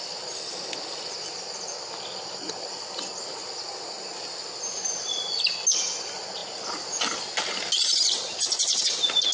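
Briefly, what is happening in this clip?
Steady high-pitched drone of forest insects.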